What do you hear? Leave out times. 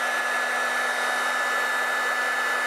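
Electric heat gun (a paint stripper) running.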